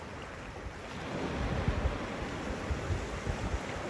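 Sea waves washing onto the shore, the surf swelling a little about a second in, with wind rumbling unevenly on the microphone.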